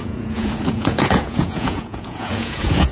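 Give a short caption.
Cardboard shipping box being opened and handled.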